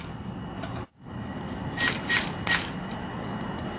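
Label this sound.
impact wrench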